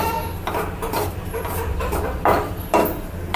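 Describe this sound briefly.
Wooden spatula scraping and knocking against a nonstick kadai while flour is stirred and roasted on a low flame, in irregular strokes with a few louder knocks.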